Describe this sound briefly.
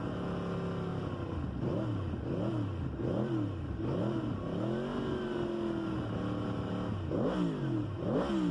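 Yamaha R1's crossplane inline-four revved while standing still.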